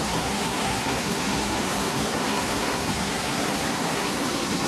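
Small seasonal mountain stream rushing steadily as it tumbles over rocks.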